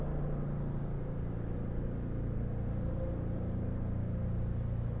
Berlin Bürknerstr., backyard window - spring day, tits and helicopter
warm day in early spring, tits in my backyard, a helicopter most probably observing social distancing behaviour in corona/covid-19 times
(Sony PCM D50, Primo EM172)